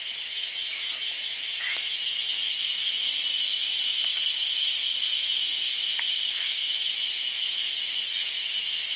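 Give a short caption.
A dense, steady chorus of forest insects shrilling high.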